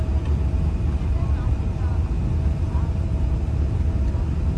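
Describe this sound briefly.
Cabin sound of a Boeing 777-300ER's GE90 jet engines.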